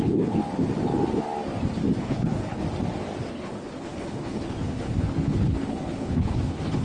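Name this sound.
wind noise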